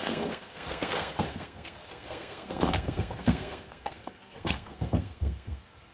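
A cat scrabbling under a sheet draped over a chair: fabric rustling, then two bouts of dull thumps as it bumps about underneath.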